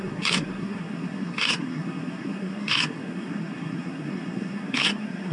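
Smartphone camera shutter sound, four times at uneven gaps of one to two seconds.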